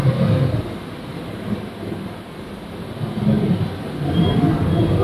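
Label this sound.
car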